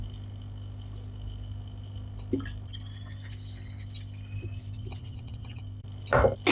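Glassware clinking on a wooden bench: a few faint clicks, then three sharp clinks in the last second and a half, over a low steady hum.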